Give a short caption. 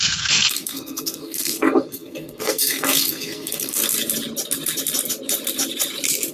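Aerosol spray-paint cans in use: short hisses of spray and clicks and metallic clatter of the cans, in several quick cuts.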